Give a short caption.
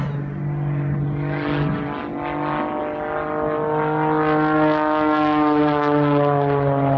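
A small aerobatic plane's engine drones as the plane dives overhead.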